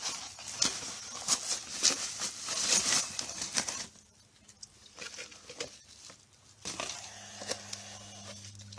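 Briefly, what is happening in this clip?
A stick stirring Quikrete sand topping mix into water in a coffee can.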